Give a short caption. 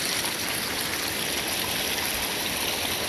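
Shallow, rocky mountain stream flowing steadily over and between stones.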